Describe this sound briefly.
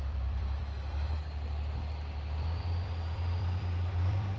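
Trial truck's engine running under load as the truck works down a steep bank.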